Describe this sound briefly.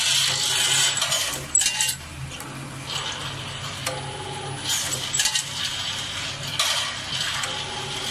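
Two-spindle CNC thread tapping machine running as it taps drop-in anchor sleeves: a steady machine hum and hiss that swells and eases, with frequent metallic clinks of the steel parts.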